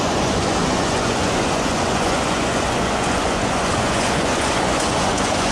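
Steady wash of sea surf on a beach, an even rushing noise with no distinct events.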